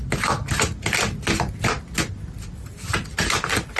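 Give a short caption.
A deck of oracle cards being shuffled by hand.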